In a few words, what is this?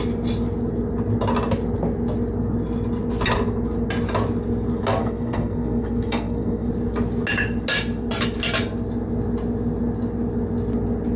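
spatula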